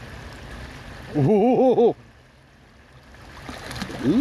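A person's loud startled cry, breaking into four quick rises and falls in pitch about one and a half seconds in, the reaction to a northern water snake striking at a reaching hand; a short 'ooh' follows near the end, over a low wash of lapping water.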